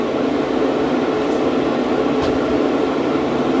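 Steady mechanical hum of a cooling fan, an even whir with a faint steady tone running under it.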